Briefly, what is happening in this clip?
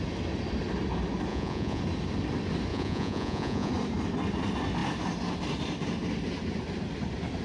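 Freight train cars rolling steadily past: the continuous rumble of steel wheels on the rails.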